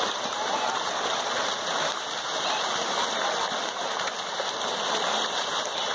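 A packed crowd of catfish thrashing and splashing at the water surface as they feed: a steady, dense spatter of water, like heavy rain.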